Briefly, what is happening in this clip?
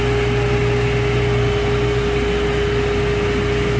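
Steady machine hum with one constant mid-pitched tone over a low drone.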